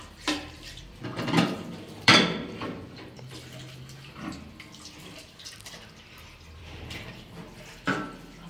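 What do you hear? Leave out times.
Dishes washed by hand in a stainless steel sink.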